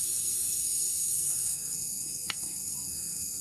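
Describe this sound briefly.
Steady high-pitched buzzing of an insect chorus in the forest, its level jumping at each cut.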